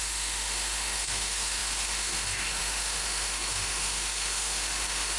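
Steady hiss of background noise with a low mains hum under it, the noise floor of the hall recording, broken only by a few faint ticks.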